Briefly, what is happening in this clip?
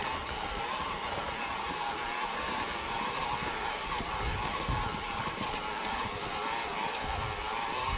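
Mountain bike climbing a rocky singletrack, its tyres crunching over loose stones and dirt, with irregular low knocks from the bumpy ground.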